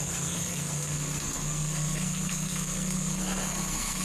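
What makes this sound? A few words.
hum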